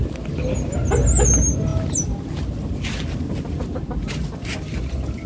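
Hungry baby otter pups giving a few short, high-pitched chirping calls between about a half and two seconds in, over a steady low rumble.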